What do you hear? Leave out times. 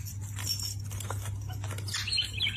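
Budgerigar giving short chirps and chattering calls.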